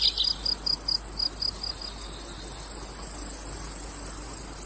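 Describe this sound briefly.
Cicada chorus.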